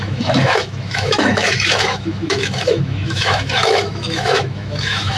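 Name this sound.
spatula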